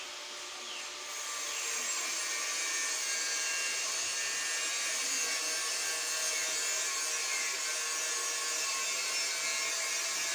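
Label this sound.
power tool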